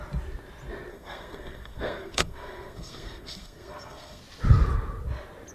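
A hiker's faint breathing after a steep climb at altitude, with a heavier sigh of breath near the end and a single sharp click about two seconds in.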